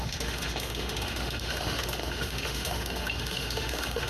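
Water running steadily across a Miller table's flat green plate and pouring off its lower edge into the tote of a recirculating setup below, a continuous trickling splash.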